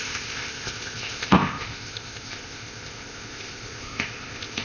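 Freshly chopped onions sizzling steadily in hot oil in a saucepan, the start of frying them down to golden brown. A single sharp knock sounds about one and a half seconds in.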